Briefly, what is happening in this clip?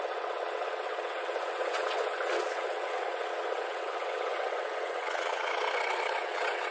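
A backhoe loader and tractor at work: diesel engines running steadily while the backhoe bucket digs and scrapes soil and tips it into a tractor's metal trolley. There are several loud clatters and rattles of earth and bucket against the trolley.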